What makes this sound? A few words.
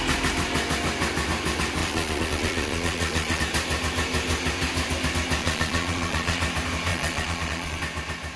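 ATV engine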